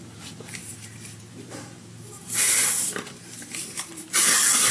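Axe aerosol body spray hissing out of its can in two sprays, a short half-second spray and then a longer one lasting over a second, used as an air freshener to cover a bad smell.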